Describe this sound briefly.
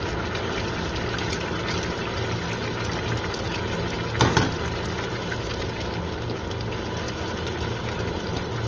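Cream sauce with farfalle simmering and bubbling steadily in a frying pan, with a few sharp knocks of a wooden spoon against the pan.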